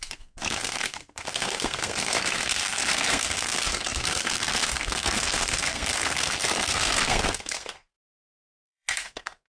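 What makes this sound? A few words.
plastic bag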